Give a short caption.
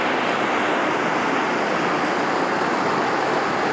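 Steady rushing of rainwater flowing along a flooded street, an even, unbroken noise.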